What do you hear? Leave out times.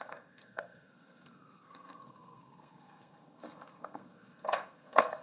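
Dog nosing and pawing at a plastic treat puzzle toy, Kyjen's Paw Hide, knocking its plastic caps: scattered light clicks and knocks.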